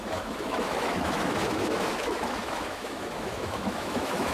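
Small waves washing in on a sandy beach: a steady rush of water with scattered small splashes, swelling a little about a second in.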